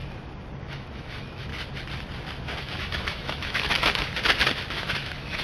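White-tailed deer hooves crunching and rustling through dry leaf litter: a run of uneven crackling steps, loudest about three and a half to four and a half seconds in.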